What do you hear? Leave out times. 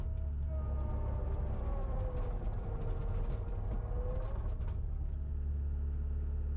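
A 2017 Takeuchi TL8 compact track loader's 74-hp diesel engine running steadily while the machine works, with sharp clanks now and then.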